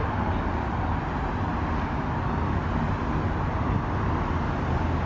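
Steady outdoor background noise: a constant low rumble with a hiss over it, loud and unchanging.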